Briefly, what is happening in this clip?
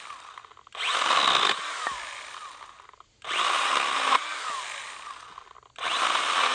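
Small battery-powered Stihl chainsaw cutting through sticks.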